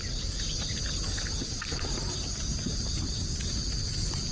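Steady high-pitched chorus of insects, an unbroken shrill drone, over a low rumbling noise with a few faint clicks.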